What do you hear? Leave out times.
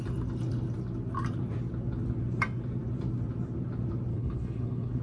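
Red wine poured from a glass bottle into a stainless steel tumbler, the last of the bottle trickling out.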